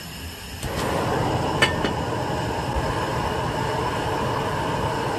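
Cooking oil poured from a plastic jug into a stainless-steel pot: a steady pouring hiss that starts about half a second in, with one sharp click about one and a half seconds in.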